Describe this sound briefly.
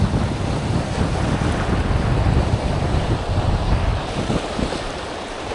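Wind buffeting the microphone in gusts, a heavy low rumble over the wash of surf breaking on the shore.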